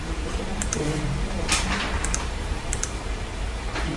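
A few faint, sharp clicks, mostly in close pairs, over a low steady hum, with a short soft rush of noise a little before the middle.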